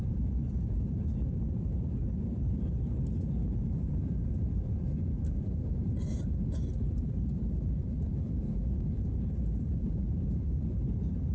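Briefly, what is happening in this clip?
Steady, loud low rumble and rush of Airbus A320 cabin noise over the wing during the climb, from the jet engines and airflow.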